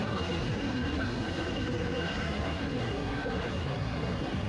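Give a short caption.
Interior of a Mumbai Metro MRS-1 car (BEML stock, Hitachi SiC inverter drive with permanent-magnet motors) running between stations: a steady rumble of wheels on rail, with faint steady high whines.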